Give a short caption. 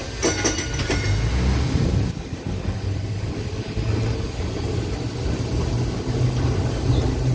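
Electric streetcar running along its rails, heard from inside the car.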